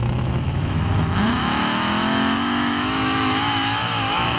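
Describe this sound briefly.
Big engine of a lifted mud-bog truck running loud under load.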